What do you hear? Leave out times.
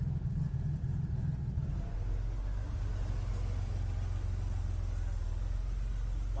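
Air-cooled Porsche 911 flat-six engines running at low speed as two cars roll past in turn.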